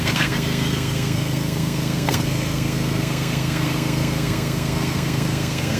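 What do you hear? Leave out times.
Knife chopping through a large fish on a wooden cutting board.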